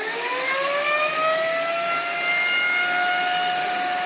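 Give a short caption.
Compressed air blasting from a compressor's blower nozzle into a Perfect Fry fryer's main fan, spinning up a fan that grease has kept from starting.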